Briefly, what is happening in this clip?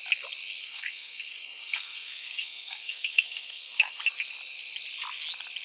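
Dense night chorus of frogs and insects at a waterhole: a steady high-pitched trilling with many short clicking calls scattered irregularly through it.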